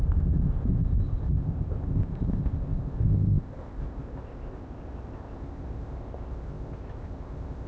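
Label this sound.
motorboat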